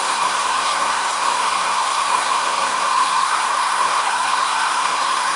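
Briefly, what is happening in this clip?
Hair dryer switched on.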